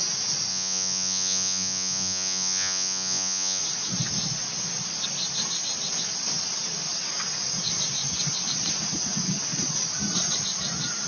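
A steady, high-pitched insect chorus, with short runs of quick chirps every few seconds; it breaks off for a moment near the end.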